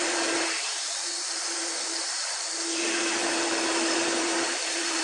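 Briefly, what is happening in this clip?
Ford 3.0-litre Vulcan V6 idling, heard close up in the engine bay: a steady whir with one constant hum running through it. It is the test run after the thermostat replacement.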